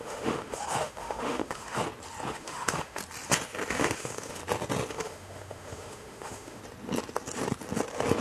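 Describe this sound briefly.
Foam ice being bitten and chewed right at a clip-on microphone, giving a continuous run of crisp crunches and fine crackles.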